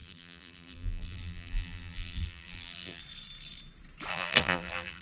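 Spinning reel being cranked to reel in a hooked catch, its gears ticking and whirring in runs. About four and a half seconds in there is a short loud rasping clatter.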